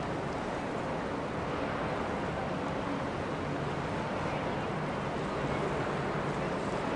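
Steady rushing of wind and water, with a faint low hum of a boat engine coming and going.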